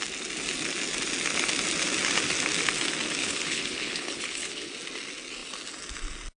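Beef burgers sizzling and crackling in a stainless steel pan over a portable gas stove, with many small spitting pops. The sizzle cuts off suddenly near the end.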